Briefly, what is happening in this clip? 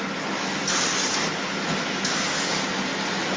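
A horizontal flow-wrap packaging machine running steadily as it wraps single toilet paper rolls in plastic film, with a low hum.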